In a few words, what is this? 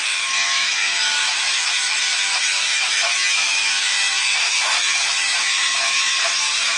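beard trimmer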